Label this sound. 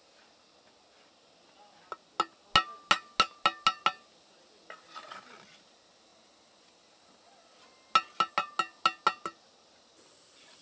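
hammer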